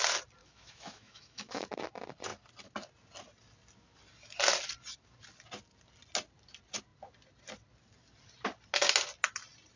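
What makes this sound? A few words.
plastic sheet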